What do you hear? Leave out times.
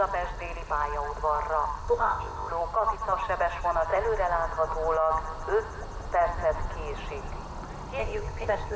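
Distant, unintelligible speech: a voice talking in short phrases throughout.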